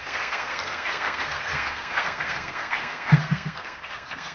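Audience applauding, a dense patter of clapping that thins out toward the end. A single low thump sounds about three seconds in.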